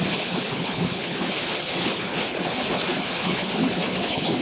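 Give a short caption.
Air-fed spray gun hissing steadily as it sprays paint onto a car's underbody (chassis painting).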